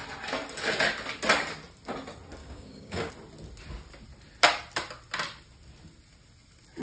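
Fork scraping and tapping against a food container while cutting a piece of French toast, with a few sharp clicks about three to five seconds in.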